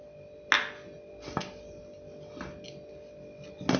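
Kaviraj aluminium pressure cooker lid being unlocked and lifted: four short metal clicks and knocks, the last and loudest near the end, over a faint steady hum. The cooker has cooled, so no steam hisses out.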